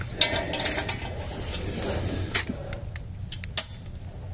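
Socket ratchet clicking in short, irregular bursts with light metal ticks while backing out a rusted exhaust bolt that has just broken free.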